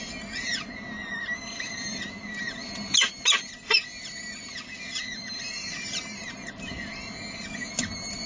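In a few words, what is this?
falcon chick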